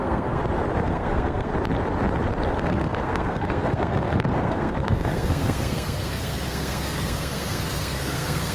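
Heavy rain with rushing, splashing floodwater as a car ploughs through a flooded road. About four and a half seconds in, the sound changes to the brighter, steady hiss of a downpour falling onto standing floodwater.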